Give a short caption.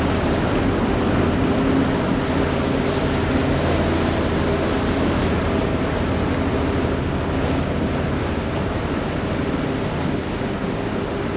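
Steady low engine drone of the boat carrying the microphone, with water wash and wind buffeting the microphone.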